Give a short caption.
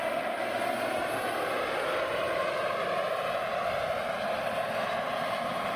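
Scale model MH-53 helicopter in flight, its JetCat PHT 3 turbine giving a steady high whine over the rotor noise.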